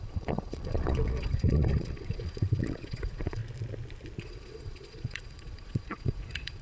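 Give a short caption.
Underwater sound of a diver swimming down.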